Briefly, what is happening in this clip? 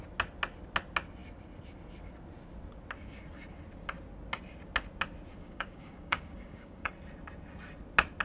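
Chalk writing on a chalkboard: faint scratching broken by short, sharp taps as each stroke starts.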